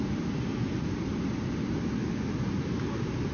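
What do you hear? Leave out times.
Water spilling over a concrete river weir at a set of sluices.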